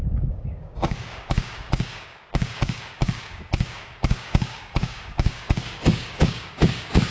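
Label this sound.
gunshot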